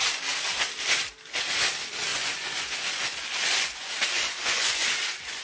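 Paper packaging rustling and crinkling as it is handled close by, a dense run of crackles with a short lull about one and a half seconds in.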